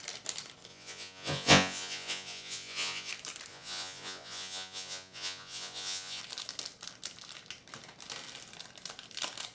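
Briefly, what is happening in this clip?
Crinkling and rustling of small clear plastic parts bags being handled and opened, broken by a few sharp knocks.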